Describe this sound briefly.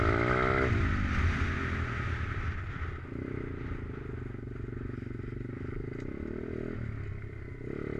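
Stomp pit bike's small single-cylinder four-stroke engine revving up and down as it is ridden off-road, the pitch climbing and falling with each burst of throttle.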